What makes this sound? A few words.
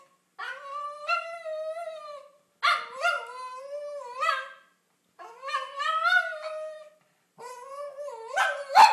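dog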